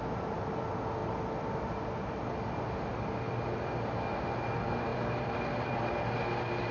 Grevenbroich, Germany - Walking above the mine, stopping to listen
Autumn leaves are on the path, the sky is heavy and grey. The wind gusts strongly. A tree plantation blocks the mine from view.
2 November 2012